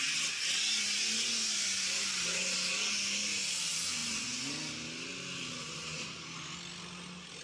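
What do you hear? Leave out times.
Engines of off-road 4x4 trial vehicles revving hard as they climb through a rocky ditch, the pitch rising and falling again and again.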